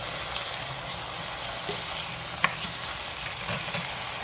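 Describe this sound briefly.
Slices of smoked picnic ham sizzling steadily as they fry in a square nonstick frying pan, with a few sharp ticks.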